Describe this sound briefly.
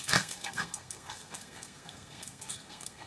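A Lhasa apso puppy and another small dog panting and scuffling as they play-wrestle, with quick rustling and scraping.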